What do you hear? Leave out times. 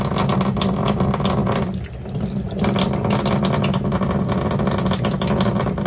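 Water running from a sink faucet and splashing over hands.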